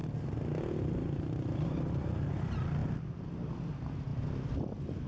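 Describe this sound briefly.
Several enduro dirt bikes riding over a dirt hump one after another, their engines revving up and dropping off as the riders open and close the throttle, loudness rising and falling as each bike passes.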